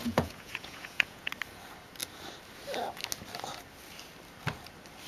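Scattered light taps and clicks with soft rustling, as a toddler handles a cardboard board book and shifts about; the sharpest clicks come about a half and one seconds in.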